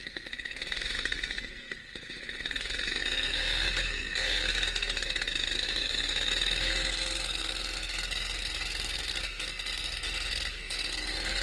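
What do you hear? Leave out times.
Simonini Mini 2 two-stroke paramotor engine and propeller running hard, with its pitch wavering.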